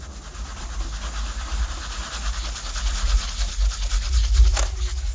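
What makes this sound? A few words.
drawing on paper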